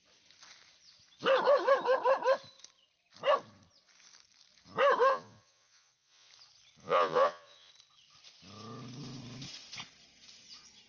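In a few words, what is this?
dog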